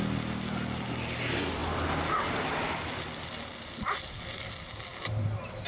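Stick (arc) welding on a steel truck axle housing: the electrode arc burns with a steady crackle and stops about three and a half seconds in. A low steady hum runs underneath.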